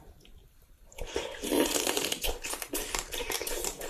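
Close-miked wet slurping and sucking of raw soy-sauce-marinated crab held to the mouth, the meat and marinade drawn out of the shell. It starts softly and becomes loud and continuous about a second in.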